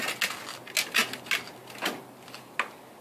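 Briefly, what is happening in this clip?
Irregular sharp clicks and clacks of hard plastic from a toddler's Fisher-Price tricycle being handled and shifted about on concrete, coming in quick clusters.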